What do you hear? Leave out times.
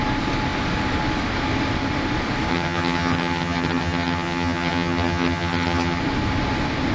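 Boeing 787 cabin noise on the approach to landing: a steady rush of engine and airflow noise heard from a window seat, with a faint steady high hum running through it.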